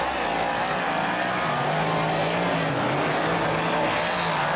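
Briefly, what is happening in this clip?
A pack of speedway race car engines running hard on a dirt oval, the engine notes rising and falling as the cars accelerate and lift through the turns.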